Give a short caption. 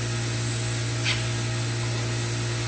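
A steady low hum with several steady higher tones above it, unchanging throughout, with a few faint light knocks.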